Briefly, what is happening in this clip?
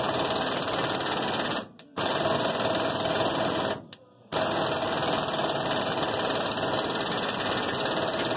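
Pneumatic impact wrench hammering on a rusted fuel-tank strap bolt.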